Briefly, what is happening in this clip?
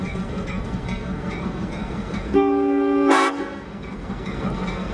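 Nathan M5 five-chime locomotive air horn.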